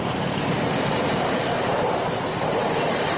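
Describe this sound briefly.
ČD class 749 "Bardotka" diesel-electric locomotive 749 039-4 pulling away with a passenger train, its engine working under load with a high whine that rises steadily in pitch.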